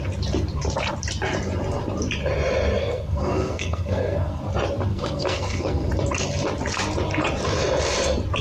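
Wet, sticky squishing of rice and beef curry being mixed by hand, with chewing. Irregular short clicks and smacks throughout.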